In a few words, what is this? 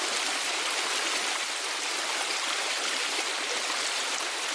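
stream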